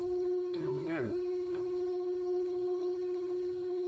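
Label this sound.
electric motor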